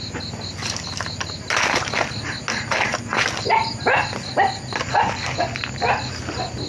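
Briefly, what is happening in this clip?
Loose soil scraped up with a small plastic scoop and poured into a plastic toy dump truck.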